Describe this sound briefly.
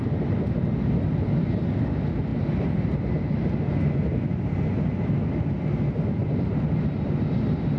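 Tokaido Shinkansen train running, heard inside a passenger car: a steady low rumble with a faint high whine held throughout.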